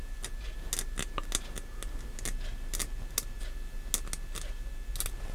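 Hobby knife blade scraping a small plastic model part, a run of short, sharp scrapes and clicks at roughly two to three a second.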